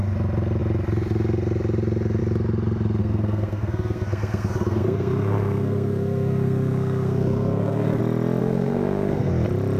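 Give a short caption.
Motorcycle engine running as the bike rides off.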